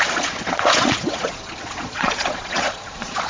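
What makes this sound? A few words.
water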